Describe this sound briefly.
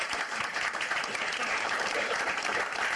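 Audience applauding, many hands clapping at once, breaking out suddenly and holding at an even level.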